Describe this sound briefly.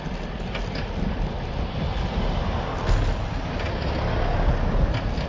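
Bicycle ride along a city street, heard from a handlebar-mounted microphone: wind buffeting the microphone and tyre noise on the road, with frequent small rattles and knocks from the bike over bumps and a few louder knocks.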